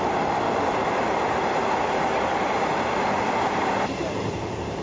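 Steady rumble and hiss inside a train carriage. It changes abruptly about four seconds in, when the higher hiss drops away.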